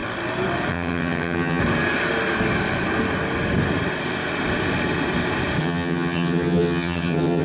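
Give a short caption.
Kubota M6040SU tractor's diesel engine running steadily under load while it pulls a loaded trailer through a harvested rice field.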